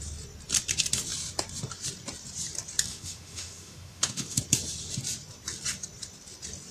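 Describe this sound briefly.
A deck of fortune-telling cards being shuffled by hand on a table: irregular soft flicks and slaps of the cards, over a low steady hum.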